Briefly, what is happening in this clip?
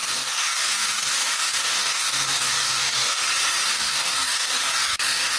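Electric angle grinder with a sanding disc running and sanding bare wood: a steady motor whine under a loud hiss of the abrasive on the wood, with a few sudden shifts in the sanding noise.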